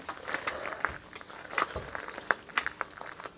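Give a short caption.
Jack being worked to raise a Jeep's rear solid axle and load the suspension before the new control arm bolts are tightened: quiet, irregular light clicks and creaks.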